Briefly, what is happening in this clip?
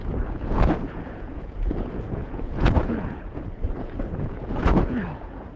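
Water splashing and slapping hard against a kayak right beside a boat-mounted camera as the kayak is rocked over and back.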